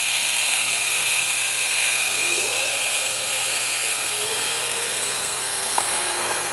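Battery-powered urethane caulking gun running steadily as it lays a bead of urethane around a truck's windshield frame, shutting off suddenly near the end.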